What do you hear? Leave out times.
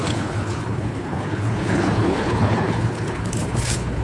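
Hands handling and tearing open a plastic-wrapped paper mailer, rustling and crinkling with a few sharp crackles, over a steady low rumble.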